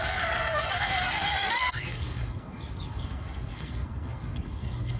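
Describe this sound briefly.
Axial Wrangler RC crawler's electric motor and gearbox whining, the pitch wavering up and down with the throttle.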